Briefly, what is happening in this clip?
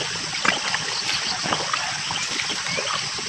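Steady outdoor hiss like running water.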